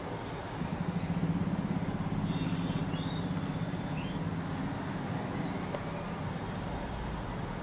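Steady road-traffic noise with a motor vehicle's engine running close by, swelling about a second in and easing off after a few seconds.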